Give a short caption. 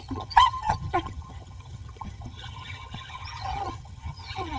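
A dog whining: several short, high-pitched cries, some falling in pitch.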